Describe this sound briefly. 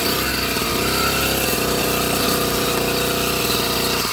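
Ride over a rough dirt trail: a steady rumble with a motor-like hum that rises and falls in pitch.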